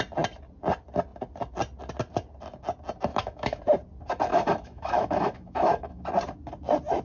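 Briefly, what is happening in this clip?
Hands rubbing and squeezing filled latex balloons.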